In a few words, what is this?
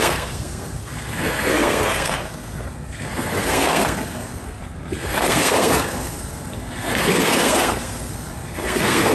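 waves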